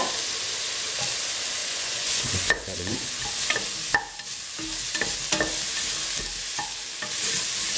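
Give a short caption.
Cauliflower, bell pepper and onion sizzling in hot oil in a metal pan as a utensil stirs them, with frequent irregular scrapes and clacks against the pan over a steady frying hiss.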